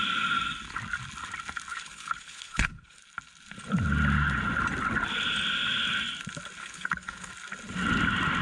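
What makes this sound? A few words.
scuba regulator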